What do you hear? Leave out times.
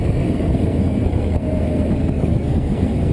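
A motor vehicle driving: steady engine and road noise.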